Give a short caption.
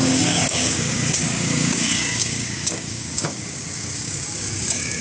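Meat cleaver chopping into the husk of a young green coconut: a run of sharp, irregular chops, with steady street traffic running underneath.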